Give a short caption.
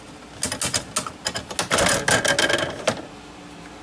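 Brother CE-50 daisy-wheel electric typewriter clicking and clattering.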